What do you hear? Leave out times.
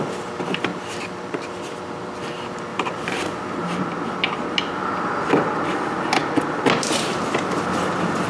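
Scattered clicks, taps and rubbing of hand tools and plastic dashboard trim as screws are started with a Phillips screwdriver into plastic clips.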